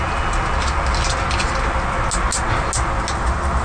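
Thin plastic bags of resin miniatures being handled: scattered small clicks and crinkles, with two sharper clicks about two and a half and three seconds in, over a low steady hum.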